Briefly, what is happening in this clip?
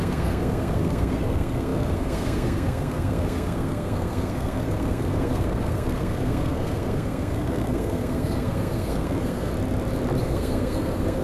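Volvo B12BLE city bus under way, heard inside from the driver's side: the DH12E twelve-litre six-cylinder diesel runs under a steady rumble of road noise.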